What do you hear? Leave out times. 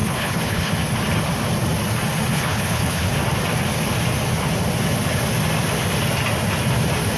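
New Holland TR88 twin-rotor combine running under load while harvesting corn: a steady low engine and threshing drone with some rattle, growing gradually louder as the machine draws near.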